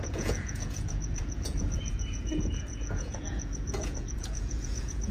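An insect chirping in a fast, even pulse of high notes, about eight a second, over a low background rumble.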